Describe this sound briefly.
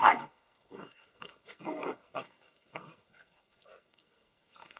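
A Bernese mountain dog puppy and a Yorkshire terrier barking as they play-fight.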